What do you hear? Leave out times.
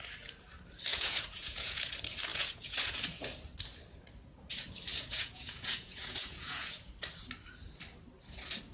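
Scissors cutting through folded newspaper: a run of short, crisp snips with the paper rustling and crinkling, pausing briefly now and then between cuts.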